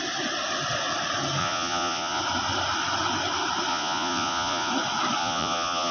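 River water rushing steadily over a low concrete weir and rocks, a constant white-water rush.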